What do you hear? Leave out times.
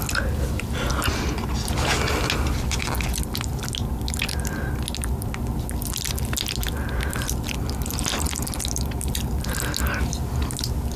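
Close-miked eating: steady chewing and crunching, a dense run of small crunches and mouth clicks.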